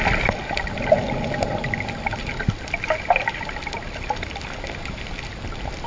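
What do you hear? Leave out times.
Muffled underwater water noise with about half a dozen bursts of gurgling and rushing water.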